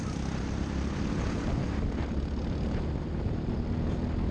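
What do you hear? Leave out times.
Briggs & Stratton LO206 single-cylinder four-stroke kart engines running at racing speed, heard from a camera mounted on a kart, with the engines of other karts close by.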